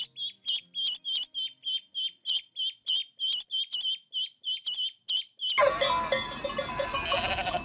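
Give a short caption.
Farm animals calling.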